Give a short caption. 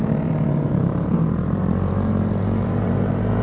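Honda Grom's small single-cylinder four-stroke engine running under way.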